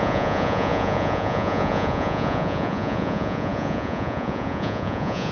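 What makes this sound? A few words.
truck engine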